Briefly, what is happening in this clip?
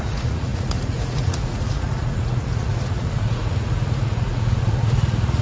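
Steady low rumble of outdoor background noise, with a few faint clicks scattered through it.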